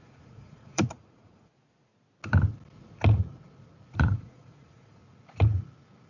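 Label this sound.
knock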